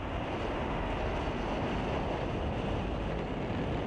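Steady wind rush buffeting the microphone of a camera carried on a road bike riding at speed.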